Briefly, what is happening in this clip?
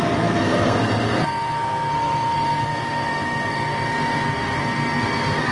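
Helicopter cabin noise in flight: steady engine and rotor noise with constant whining tones.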